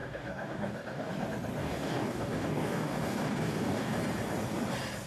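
HO scale model passenger train rolling past on the layout track behind a steam locomotive, its metal wheels clicking over the rail joints. The rolling noise grows louder and is loudest about three to four seconds in as the cars pass close.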